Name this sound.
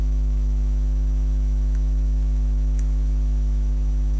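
mains hum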